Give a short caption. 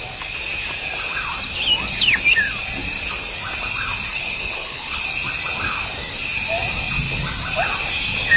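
Forest ambience.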